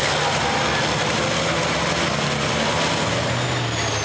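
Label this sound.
truck engine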